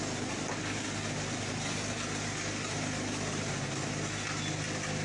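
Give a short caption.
Vibrating table for concrete tile moulds running with a steady, loud mechanical hum and rattle.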